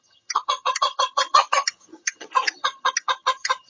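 Chicken clucking rapidly: two runs of short clucks, about seven a second, with a brief pause between them about two seconds in.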